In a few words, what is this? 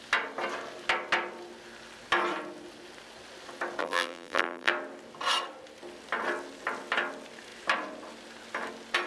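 spatula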